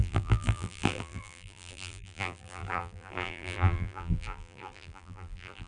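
Shepherd dog moving about in loose straw as it is petted, with irregular rustling and scuffing of straw and fur and small sounds from the dog.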